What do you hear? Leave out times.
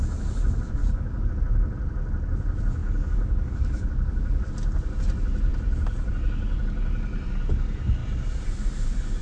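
Car driving slowly at low speed, a steady low engine and road rumble. A few short bursts of hiss come over it.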